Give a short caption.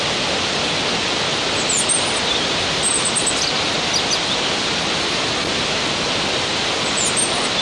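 Waterfall and white-water rapids rushing: a steady, dense noise of falling water with faint high chirps here and there.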